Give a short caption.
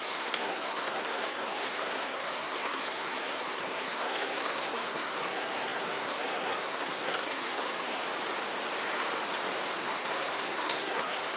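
Gentle rain falling steadily: an even hiss with many small, sharp drop ticks scattered through it.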